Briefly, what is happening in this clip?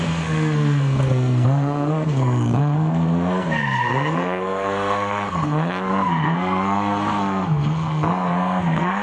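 Lada 2105 rally car's four-cylinder engine driven hard.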